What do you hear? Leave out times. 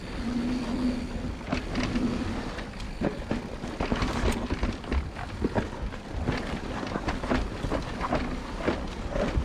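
Mountain bike descending a dirt forest trail: knobby tyres rumbling on soil and roots, the bike rattling and knocking over bumps, with wind buffeting the chest-mounted microphone.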